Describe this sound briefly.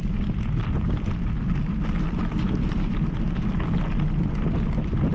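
Wind buffeting on the microphone of a moving electric scooter: a steady, heavy low rumble.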